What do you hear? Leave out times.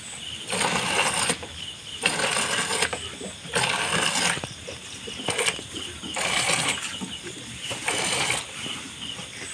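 Milk squirting from a cow's teats into a plastic bucket of frothy milk during hand milking.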